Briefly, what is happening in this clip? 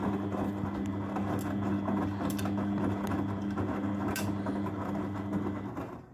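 Grundig front-loading washing machine on a coloured wash: the drum motor runs with a steady hum while wet laundry tumbles and water sloshes behind the door.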